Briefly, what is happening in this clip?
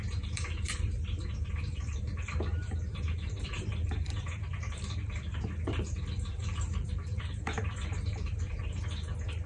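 Scattered light clicks and taps from handling a lithium cell pack and its BMS board and working pliers on it.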